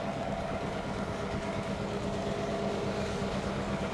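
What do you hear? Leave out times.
Freight train of loaded lumber centerbeam flatcars rolling past with wheel clatter, over the steady hum of a BNSF EMD GP38-2 locomotive's two-stroke V16 diesel, which grows louder as the locomotive draws near.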